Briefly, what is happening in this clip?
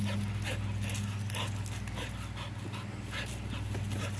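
Border collie panting during play.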